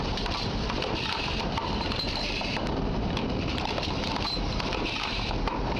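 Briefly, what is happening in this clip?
Automated assembly machine running: a steady mechanical din with many small, irregular clicks and clinks of metal parts moving along its vibratory feed track, over a constant low hum.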